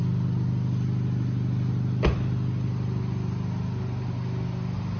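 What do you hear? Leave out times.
2018 Honda Civic Sport's 1.5-litre turbocharged four-cylinder engine idling steadily, with three sharp knocks along the way.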